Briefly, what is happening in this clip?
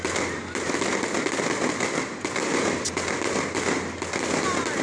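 Fireworks display.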